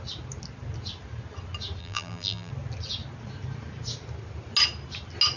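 Metal cutlery clinking against a bowl while eating: two sharp, ringing clinks about four and a half seconds in, a little over half a second apart, after a few faint light taps.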